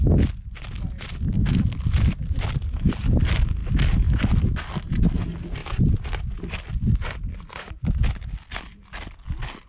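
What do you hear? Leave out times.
Footsteps crunching on a gravel trail at a steady walking pace. At times there are stretches of low wind rumble on the microphone.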